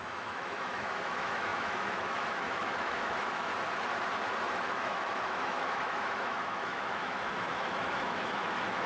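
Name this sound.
traffic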